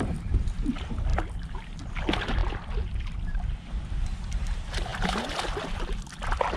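Water splashing and sloshing beside a kayak as a hooked bass is fought and reeled in, with scattered knocks and a low rumble underneath.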